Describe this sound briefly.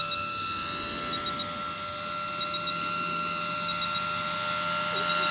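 Micro electric RC helicopter (cHP-120B) in flight: a steady high whine from its motor and gears over a lower rotor hum.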